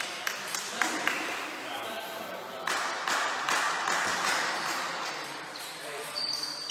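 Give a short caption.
Table tennis ball clicking.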